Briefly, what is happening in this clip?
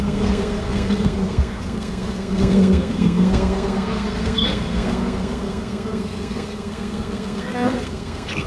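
Honeybee colony buzzing as a steady low hum at the exposed combs.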